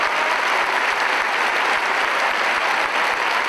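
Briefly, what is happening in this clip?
Large audience applauding steadily and loudly without a break, with a few faint voices calling out above it.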